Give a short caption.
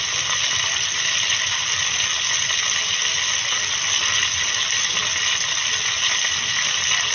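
Goat leg and intestine pieces sizzling steadily as they fry in spiced oil in a pan over a gas flame.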